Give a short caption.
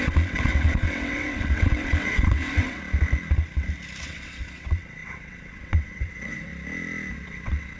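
Kawasaki KX-F four-stroke dirt bike engine pulling hard up a rocky climb, with the bike jolting and clattering over loose stones.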